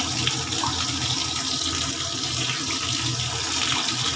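A wok of curry cooking on the stove: a steady hiss and rush with a low rumble underneath.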